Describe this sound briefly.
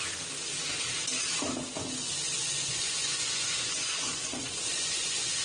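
Vegetable noodles being stir-fried and tossed in an iron kadai with metal utensils: clinks and scrapes of metal on the pan over a light sizzle.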